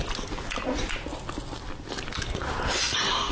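A person eating soft, ripe durian flesh close to a lapel microphone: wet smacking and chewing clicks, with a short breathy hiss about two and a half seconds in and a sharp click near the end.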